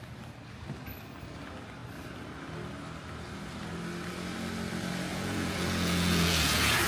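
A motor vehicle drives past, its engine and tyre noise growing louder over several seconds, loudest about six and a half seconds in, then fading.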